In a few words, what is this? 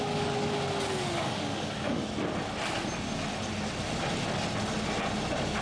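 truck engine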